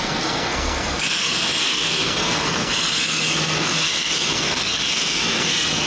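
A TIG welding arc hissing steadily on a steel vessel seam. It cuts off abruptly after about a second and is replaced by a brighter, steady workshop noise with a faint hum.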